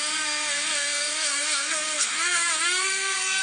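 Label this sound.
rotary tool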